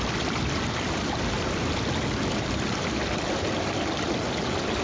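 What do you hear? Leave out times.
Lake Michigan surf breaking on a rocky shore, with water rushing and washing over the cobbles in a steady wash.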